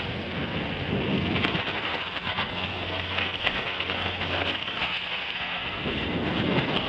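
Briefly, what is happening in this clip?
Wind buffeting the microphone and skis hissing and scraping over packed snow during a downhill run, a steady rushing noise with gustier rumbling stretches.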